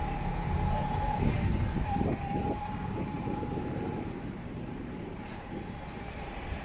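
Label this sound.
vehicle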